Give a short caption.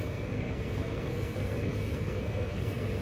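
Steady low rumble and hum inside a Mumbai Metro carriage.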